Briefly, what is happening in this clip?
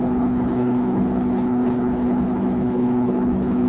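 Rear-mounted Pratt & Whitney JT8D-219 turbofan engines of an MD-83 running steadily in climb, heard inside the cabin beside the engine. The sound is a strong, even hum with a few fixed higher tones over a low rumble.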